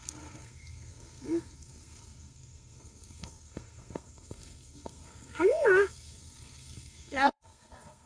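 Water sprinkling faintly from a plastic watering can's rose onto loose soil, with a few light clicks. A child's voice breaks in briefly, about one and a half seconds in and again, louder, about five and a half seconds in.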